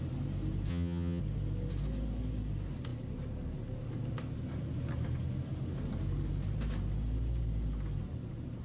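Scania Omnicity N230UD double-decker bus's five-cylinder diesel engine pulling under way, heard from inside the passenger saloon: a deep drone that eases about two and a half seconds in, builds again, then drops off near the end. A few short rattles from the bus body.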